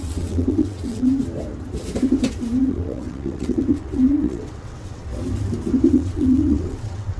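Racing homer pigeon giving low, throaty coos in about four short bouts while feeding its squab beak-to-beak, over a steady low hum.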